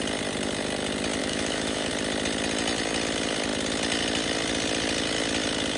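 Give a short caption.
Stihl MS 180 two-stroke chainsaw.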